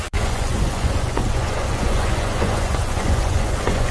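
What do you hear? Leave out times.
Very heavy rain falling on a car, heard from inside the cabin as a steady hiss over the car's low rumble.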